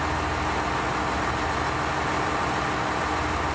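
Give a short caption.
Diesel engines of a KiHa 187 railcar idling at the platform: a steady hum with a few constant tones.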